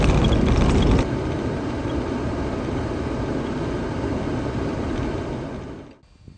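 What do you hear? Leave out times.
Vehicle driving on a gravel road.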